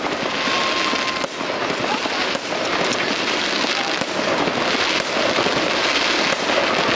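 Fireworks display: aerial shells bursting overhead, with sharp bangs about once a second over a steady dense crackle.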